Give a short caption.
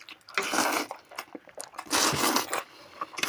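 Noodles being slurped and chewed: a series of separate wet slurps.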